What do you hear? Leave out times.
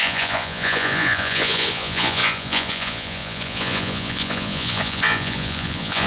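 Split firewood burning in a small metal fire box, crackling with frequent sharp pops over a steady hiss of flame. It gets quieter.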